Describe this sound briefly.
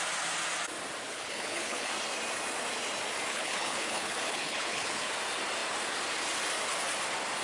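Intermodal freight train of highway trailers on flatcars passing close by at speed: a steady, loud rush of steel wheels on rail with rattling cars, unbroken for the length of the train.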